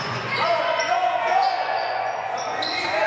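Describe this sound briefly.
A basketball being dribbled and bouncing on a hardwood gym floor, with repeated short thuds, over players' and spectators' voices calling out, in a large echoing gym.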